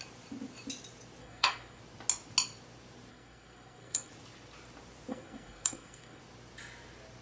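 Metal chopsticks clinking against a glass bowl while stirring noodles: a handful of sharp, ringing clinks at uneven intervals over a quiet room.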